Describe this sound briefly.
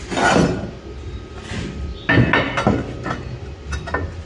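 Steel angle pieces being handled and fitted into a steel-angle frame.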